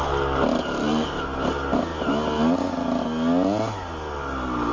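2001 Honda CR125R's 125cc single-cylinder two-stroke engine revving up and down as the throttle is worked at low speed, its pitch rising and falling several times, with the biggest climb and drop about three and a half seconds in.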